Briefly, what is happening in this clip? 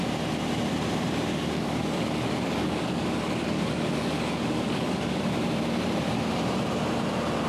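Steady drone of a Scottish Aviation Bulldog's four-cylinder Lycoming piston engine and propeller in cruising flight, heard inside the cockpit.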